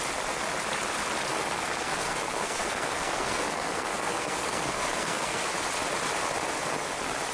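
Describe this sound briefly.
Heavy rain falling in a steady, loud downpour.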